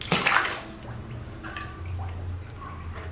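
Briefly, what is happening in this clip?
Baby macaque paddling in a plastic basin of water: small splashes and drips.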